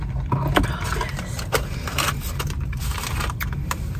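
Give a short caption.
A person biting into and chewing a McDonald's burger close to the microphone, with many short wet clicks and smacks of the mouth. A steady low hum runs underneath.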